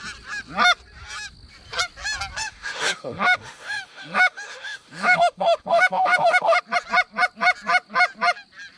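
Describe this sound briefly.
Canada geese honking, many calls overlapping.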